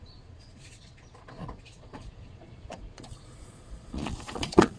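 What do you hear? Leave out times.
Land Rover Freelander windscreen wipers running: scattered clicks.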